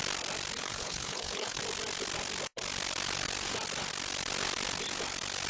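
Loud, even hiss of noise that cuts out for an instant twice, about three seconds apart, with faint short tones barely showing beneath it.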